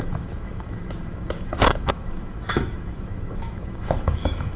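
Scattered clicks and knocks of puppies pawing and bumping into a GoPro camera, with one loud, sharp knock about two seconds in.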